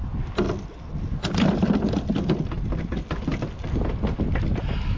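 Wind buffeting the microphone, with a run of knocks and clatter, loudest about one and a half to three seconds in, as a plastic cooler lid is opened and a fish is put inside.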